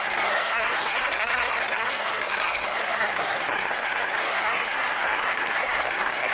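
A live theatre audience applauding steadily, with a few voices calling out over the clapping.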